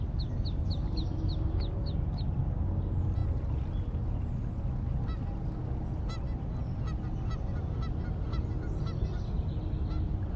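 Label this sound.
goose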